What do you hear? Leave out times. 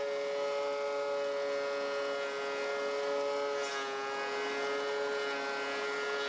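DeWalt benchtop thickness planer starting up.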